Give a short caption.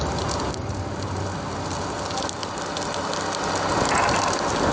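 Fire crackling: a dense scatter of small pops over a steady rushing hiss.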